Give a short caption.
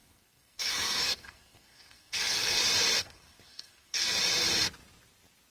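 Pioneer car radio's FM tuner stepping between frequencies during a band scan.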